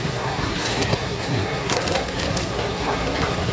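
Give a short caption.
Shallow stream water running steadily over stones, with a few faint clicks.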